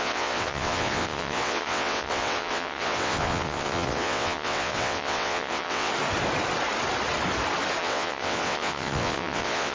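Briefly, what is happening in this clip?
A steady rushing noise, like running water or surf, with two brief louder swells.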